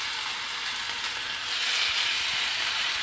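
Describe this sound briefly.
Pork rib chops sizzling in oil on a hot flat griddle as they are seared.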